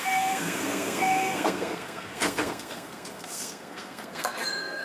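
Hanshin electric train pulling away from a station, heard from the cab: a clunk, two short beeps about a second apart and a few knocks. About four and a half seconds in, a sharp click is followed by a steady high tone.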